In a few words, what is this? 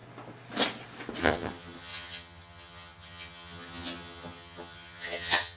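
fabric bag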